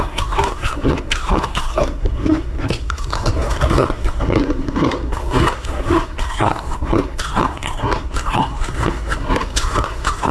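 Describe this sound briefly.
A person crunching and chewing frozen green ice cubes close to a clip-on microphone: a steady run of sharp, irregular crunches as the ice is bitten and ground between the teeth.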